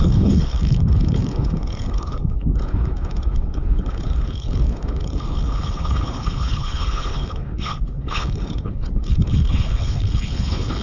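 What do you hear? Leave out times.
Fishing reel working under load as a large catfish pulls on the bent rod.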